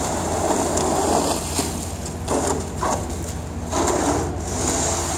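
Two-wheeled rotomoulded plastic snow pusher blade scraping and sloshing wet slush along pavement, in uneven swells with a couple of short sharper scrapes in the middle, over a steady low hum.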